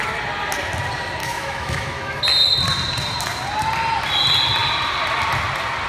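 Referee's whistle blowing in a gymnasium: a long blast about two seconds in, then a second, slightly lower blast about a second later. Under it are the voices of players and spectators and scattered knocks of a ball bouncing on the court floor.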